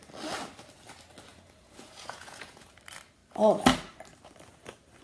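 Rustling and crinkling of a nylon Kipling cosmetic case being handled and opened. A sharp click, the loudest sound, comes about three and a half seconds in.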